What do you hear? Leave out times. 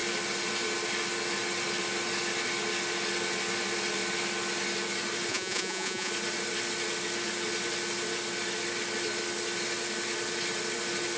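A CNC milling machine's long end mill taking a roughing pass through an aluminum block: a steady spindle and cutting whine over constant cutting noise, with the hiss of a coolant mist spray.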